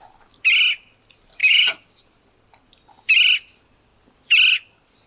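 Gila woodpecker calls played as a recording through a phone speaker: five short, identical calls about a second apart, with a longer pause midway.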